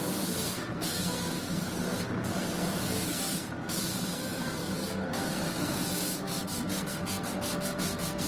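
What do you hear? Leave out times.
Random-orbit sander with a dust-extraction hose running steadily on an oak drawer's edge.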